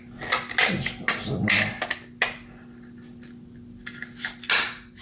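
Handling noise: a quick run of sharp clicks and light knocks, a quiet pause of about a second and a half, then a few small ticks and one sharper click near the end, over a faint steady hum.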